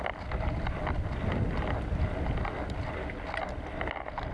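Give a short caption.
Wind buffeting the microphone of a bicycle-mounted action camera while riding, a steady low rumble, with scattered clicks and rattles from the bike.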